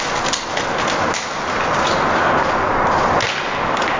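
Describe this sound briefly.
A compound bow shot.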